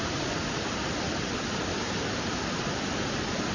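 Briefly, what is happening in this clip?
Waterfall rushing close by: a steady, even roar of falling water.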